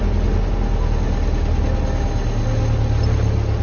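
Engine of a small backwater motorboat running steadily under way, a low drone whose note changes slightly a little past halfway.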